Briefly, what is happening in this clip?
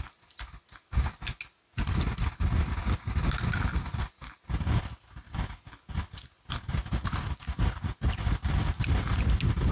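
Close-miked crunching and chewing of crisp biscuit sticks, bite after bite in an irregular run of crackly clicks.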